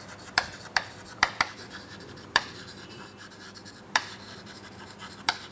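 Chalk tapping and scratching on a chalkboard as words are written: a string of sharp taps at uneven intervals with faint scraping between them.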